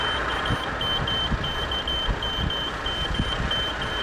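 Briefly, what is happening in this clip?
Railroad crossing warning signal beeping rapidly and evenly in one high-pitched tone, sounding for an approaching train. A steady low rumbling noise runs underneath.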